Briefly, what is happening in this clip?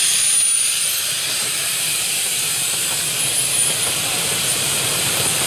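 A miniature steam locomotive approaching and passing with a steady, loud hiss of escaping steam.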